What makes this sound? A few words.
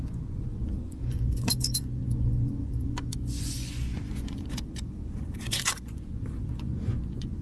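keys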